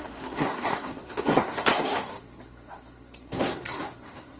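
Clear plastic toy packaging being handled and opened: crinkling and knocking, loudest about two seconds in, then quieter with one more brief burst a little past the middle.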